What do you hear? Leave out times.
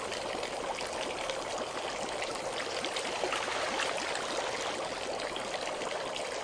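Bath water ambience: a steady, even sound of running or trickling water, with faint fine crackles scattered through it.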